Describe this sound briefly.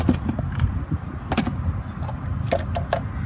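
Plastic clicks and clatter from a hand-held reacher-grabber gripping a toy mini recycling bin, lifting it to tip into a larger plastic bin and setting it back down, over a steady low rumble.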